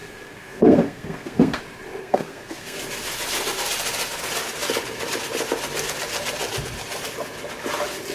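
A few sharp knocks of containers being handled, the first the loudest, then a plastic seasoning shaker shaken over a bowl of chicken salad: a fast, fine rattling patter of seasoning through the shaker holes for several seconds.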